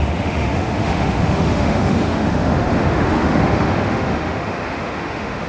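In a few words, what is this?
ocean surf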